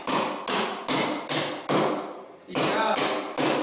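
Hammer blows on a chisel held against a wall, chipping away old mortar, about two to three sharp ringing strikes a second with a short pause around the middle.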